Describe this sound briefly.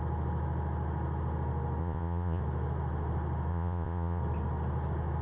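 Tractor engine running at a steady, unchanging speed.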